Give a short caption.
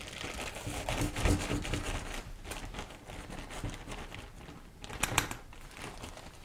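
Food packaging crinkling and rustling as it is handled, with a few sharp knocks and taps in between.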